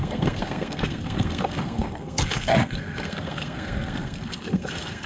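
River water swirling and lapping around a wading angler while a hooked trout is played, with a couple of sharper splashy noises about two and a half seconds in.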